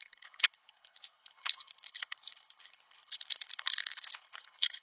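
Black plastic tubing and fittings being handled and pushed together at plastic buckets: scattered sharp clicks, crackles and rustling.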